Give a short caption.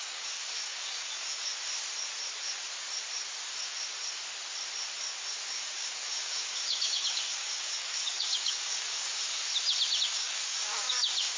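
Insects calling in a steady chorus.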